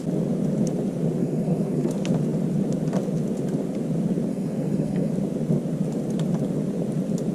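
Wood fire burning in a self-feeding log fire: a steady rush of flames with scattered sharp crackles and pops of the burning wood.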